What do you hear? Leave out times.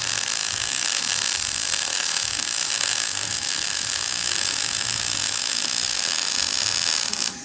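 Electric arc welding on steel stake pockets.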